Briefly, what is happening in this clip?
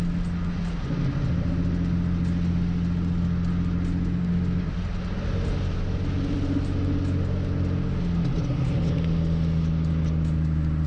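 2013 Hyundai Genesis Coupe's 3.8 L V6 with an ISR race exhaust, heard from inside the cabin while cruising: a steady low drone whose pitch shifts a few times with the throttle.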